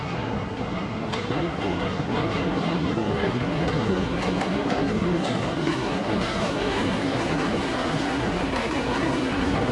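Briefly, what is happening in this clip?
R62A subway express train passing at speed on elevated track, its wheels running and clattering over the rail joints.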